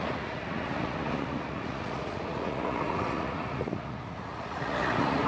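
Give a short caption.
Motorbike engine running steadily while riding along a road, mixed with road and wind noise.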